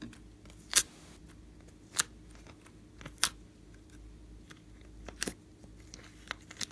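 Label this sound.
mould tray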